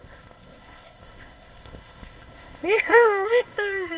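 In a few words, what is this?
horse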